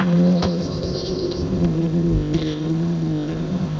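A steady low motor hum, with a quick run of high chirps about half a second in.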